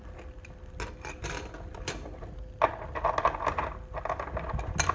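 Colored pencil scribbling rapidly back and forth on paper, shading in a coloring sheet. It is faint at first and becomes a busier scratching from about three seconds in.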